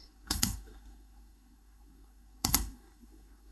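Computer mouse clicking: a quick double click about half a second in, then single clicks past the middle and near the end.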